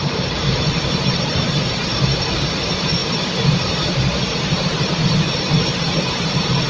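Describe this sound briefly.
CTA 5000-series 'L' train standing at the platform with its doors open, its onboard equipment giving a steady low hum.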